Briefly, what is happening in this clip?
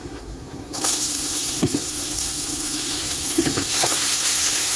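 Chopped peppers and carrots sizzling in hot oil in a nonstick pot while being stirred with a metal spoon.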